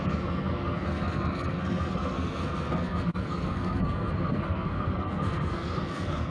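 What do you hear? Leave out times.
Freight train of covered hopper wagons rolling past behind a diesel locomotive: a steady rumble of steel wheels running on the rails.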